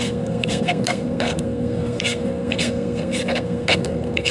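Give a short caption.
Kitchen knife slicing pickled jalapeños on a plastic cutting board: irregular taps and clicks of the blade against the board, with a steady hum underneath.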